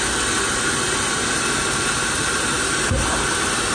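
Kitchen tap running steadily, filling a blender jug with water, with one brief low knock about three seconds in.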